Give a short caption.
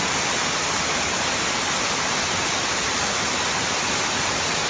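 Steady rushing of a cascading mountain-brook waterfall, an even roar with no breaks.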